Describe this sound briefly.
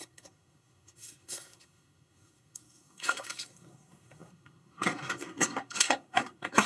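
Clinks and knocks of glass canning jars, metal jar lids and a ladle and canning funnel as hot jam is ladled into the jars and the jars are lidded. The knocks come singly and irregularly.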